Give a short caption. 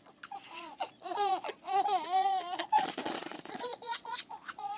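A baby laughing in repeated strings of short giggles. Between the fits come three short bursts of crinkling from a plastic-wrapped squishy toy being squeezed.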